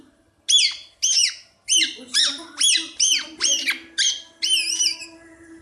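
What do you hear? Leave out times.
Rose-ringed parakeet giving a long run of shrill, sharp calls, each falling steeply in pitch.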